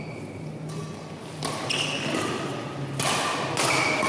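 Badminton rally: rackets striking the shuttlecock again and again, several sharp hits from about a second in, with shoes squeaking on the court floor. The hall's echo follows the hits.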